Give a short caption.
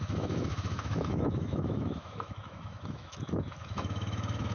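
Small vehicle engine, heard from on board while riding, running steadily with wind rumble on the microphone.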